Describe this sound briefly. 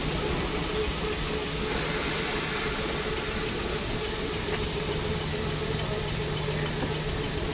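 Passenger train running into the platform and standing there: a steady loud rush and hiss of train noise with a constant low hum underneath.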